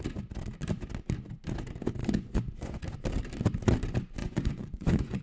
Sound effects > Objects / House appliances
Sliding my fingers on a old wood chair